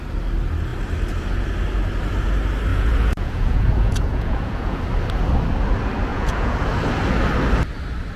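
Road traffic noise: a steady low rumble of passing vehicles, with tyre noise building for a few seconds before it cuts off suddenly near the end.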